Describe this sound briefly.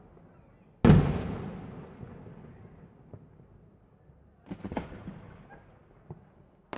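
Aerial fireworks display: single shell bursts with long echoing tails.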